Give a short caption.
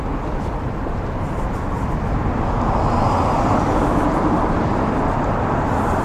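City street traffic.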